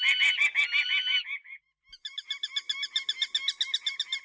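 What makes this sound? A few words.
falcon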